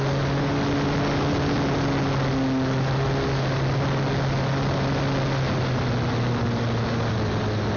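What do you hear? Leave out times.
Webra Speed 55 two-stroke glow engine of a model aerobatic biplane running at high power, with its propeller and wind rush, heard close up from onboard.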